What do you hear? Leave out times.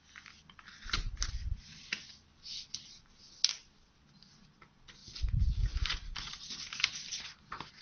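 A square sheet of paper being folded and creased by hand: repeated crisp rustles and crinkles as it is slid, pressed flat and lifted, with a few dull thumps against the table.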